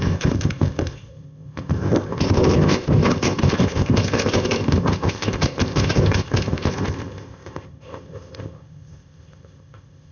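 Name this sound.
balloon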